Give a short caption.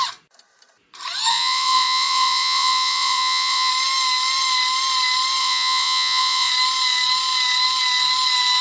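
AiResearch linear actuator's small 27 V DC motor and gearbox running under power with a steady high whine, driving the rod along.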